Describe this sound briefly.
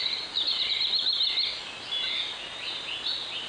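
Woodland songbirds singing, a dense chorus of overlapping chirps and trills over a steady hiss.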